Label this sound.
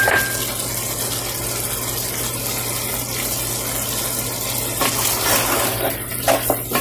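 cooking pan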